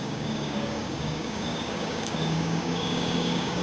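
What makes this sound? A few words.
machine hum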